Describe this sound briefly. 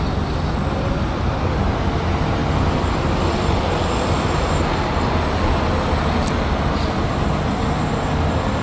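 Steady city road traffic, cars and other vehicles running past.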